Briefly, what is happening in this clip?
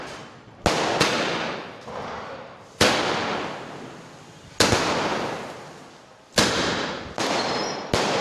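Aerial fireworks bursting overhead one after another.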